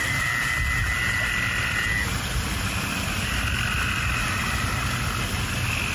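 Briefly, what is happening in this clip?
A chorus of frogs calling, with many short overlapping calls.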